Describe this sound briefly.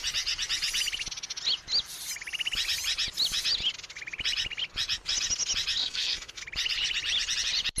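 Dense chorus of many small songbirds chirping and twittering over one another.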